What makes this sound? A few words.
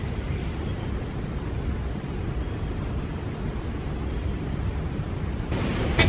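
gear handling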